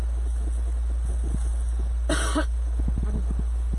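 A single short cough about two and a half seconds in, over a steady low hum, with a few faint knocks of handling.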